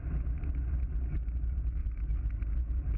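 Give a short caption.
Wind rushing over a GoPro's microphone on a road bike descending at speed: a loud, steady low rumble, with the bike's tyres running on the asphalt beneath it.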